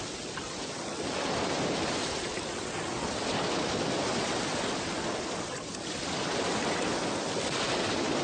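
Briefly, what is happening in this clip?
Sea surf: small waves breaking and washing in the shallows.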